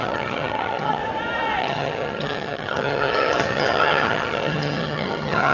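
A basketball being dribbled on a hardwood gym floor, with sneakers squeaking in short, sliding chirps as players move on the court, in a large echoing gym.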